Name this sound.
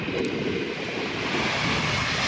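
jet airliner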